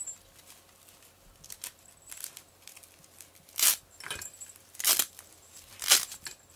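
Hook-and-loop fastener strips on a mesh cat hammock cover being ripped apart and pressed together as the cover is fastened around the metal frame. There are a few soft rasps, then three loud rips about a second apart in the second half.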